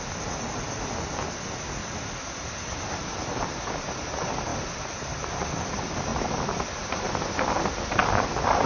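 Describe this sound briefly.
Storm wind blowing over the microphone, mixed with the wash of a choppy sea.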